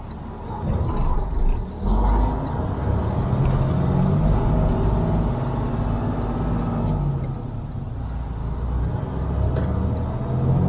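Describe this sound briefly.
Semi truck's diesel engine running as the truck drives slowly.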